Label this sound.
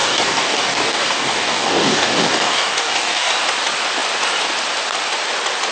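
golf putter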